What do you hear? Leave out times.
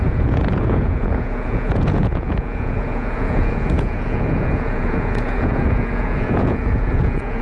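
Wind buffeting the microphone on the deck of a cargo ship running at speed, over the rush of water along its hull and a steady hum.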